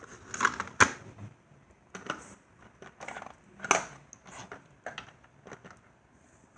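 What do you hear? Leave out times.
Scattered light clicks and taps of small plastic toys being handled and set down on a windowsill.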